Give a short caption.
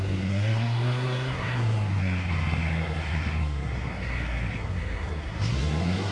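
Competition off-road 4x4's engine running loud and revving up and down.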